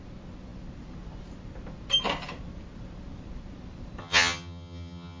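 Two short knocks or clatters about two seconds apart, the sounds of tools being handled on a workbench, over a low steady hum.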